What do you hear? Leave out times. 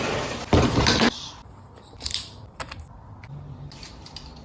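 Hard plastic playpen panels knocking and clicking against each other and scraping on cardboard as they are pulled from their box and fitted together.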